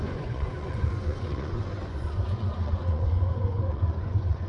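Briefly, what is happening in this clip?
Low rumble of a diesel freight locomotive and its train moving away just after passing.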